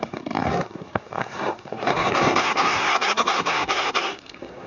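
Emperor penguins calling. A long call with a wavering pitch ends within the first second. After a gap with a few soft scuffs, a second call of about two seconds follows.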